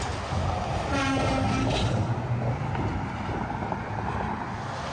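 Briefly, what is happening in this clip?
Interstate traffic with heavy trucks passing one after another, each a rush of tyres and engine that swells and fades.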